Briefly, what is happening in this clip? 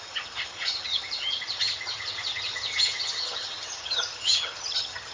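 Birds calling and singing: short upslurred chirps and fast trills, one after another, some notes sharp and loud.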